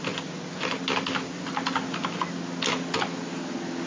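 Computer keyboard keys being typed, about a dozen quick separate keystrokes over roughly three seconds as a password is entered, stopping a little after three seconds in.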